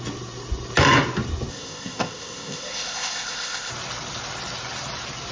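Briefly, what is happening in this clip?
Kitchenware knocking a few times.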